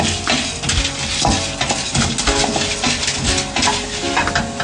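Wooden spatula stirring and scraping chana dal, urad dal and mustard seeds frying in oil in a stainless steel pan, with a steady sizzle under the repeated scrapes. The dals are being roasted golden on medium flame for a South Indian tempering.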